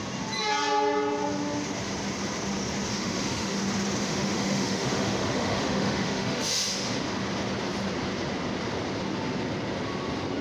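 Diesel locomotive sounding its horn once, for about a second, as it runs through the station without stopping. Then the loud, steady rumble and wheel noise of the locomotive and its passenger coaches passing close by.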